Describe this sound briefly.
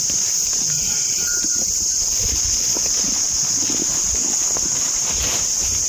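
Insects chirring in one steady high-pitched drone, with faint footsteps and rustling through grass underneath.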